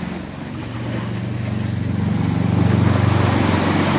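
An engine's steady low hum, growing louder from about a second in, over the wash of small waves breaking on the beach.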